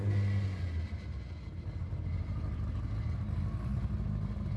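Modified Volkswagen Gol hatchback drag car's engine running at low revs as it creeps up to the start line. It is louder and moving in pitch in the first second, then settles to a steady low rumble.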